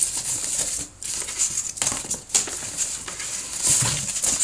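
Cardboard and paper packaging rustling and crinkling irregularly as boxes are handled and pulled out of a carton, with short pauses.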